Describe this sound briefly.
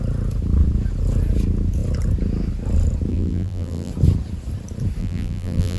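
Tabby cat purring steadily close up while being stroked: a low, continuous rumble.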